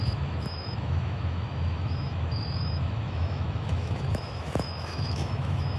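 Crickets chirping, short high chirps every half second or so, over a steady low rumble. A faint click about four and a half seconds in.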